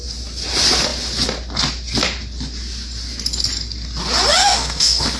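Zipper on a Milwaukee fabric contractor tool bag being pulled open, a run of uneven zipping strokes.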